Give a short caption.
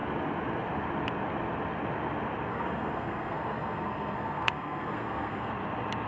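Boeing 777-300ER's twin GE90 turbofan engines heard from the ground as the airliner passes overhead on approach.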